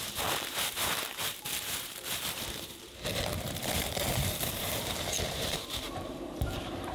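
A plastic bag crinkling and rustling as it is folded around a piece of sponge cake, then plastic cling wrap rustling as it is peeled off a glass bowl. The handling goes quieter later, with one sharp click near the end.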